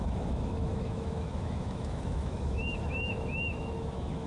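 Three short, arched chirping bird calls in quick succession about three seconds in, over a steady low background rumble.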